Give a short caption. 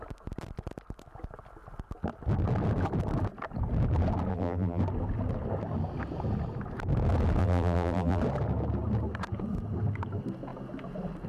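Scuba diver's exhaled bubbles from a regulator, recorded underwater.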